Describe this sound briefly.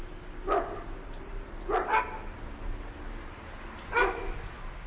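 A dog barking.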